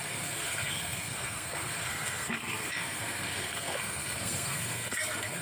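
Steady, noisy background ambience with scattered short clicks and clinks.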